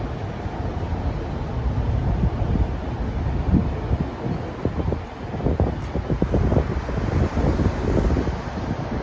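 Wind buffeting the microphone outdoors, an uneven low rumble that rises and falls in gusts.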